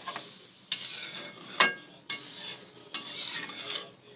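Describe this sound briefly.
Metal ladle stirring watery barnyard millet in a metal wok, scraping across the pan in short strokes.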